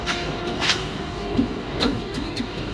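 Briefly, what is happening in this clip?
Stick-welding electrode scratched against a thin steel lawnmower handle pipe, giving only a few short, separate crackles as the arc fails to hold. The paint on the pipe keeps the tack weld from taking.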